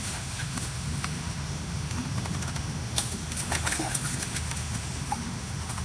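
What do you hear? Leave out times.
Small, scattered splashes and clicks from young macaques wading and playing in a shallow muddy puddle, over a steady outdoor background with a constant high tone.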